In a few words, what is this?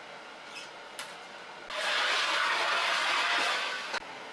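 table saw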